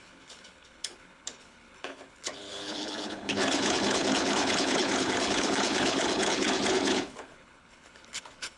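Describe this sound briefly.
Overlock machine (serger) sewing an overlock seam along the edge of a fabric lining, in three runs of fast, even stitching.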